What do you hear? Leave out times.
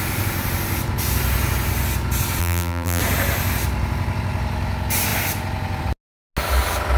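Compressed-air spray gun with a gravity-feed cup spraying polish onto carved wood: a steady hiss of air and mist, broken by many brief pauses. A steady low hum sits underneath.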